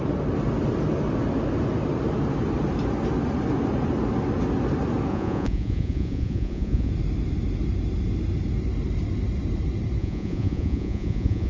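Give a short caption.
Jet airliner cabin noise in flight: a loud, steady rumble of engines and rushing air.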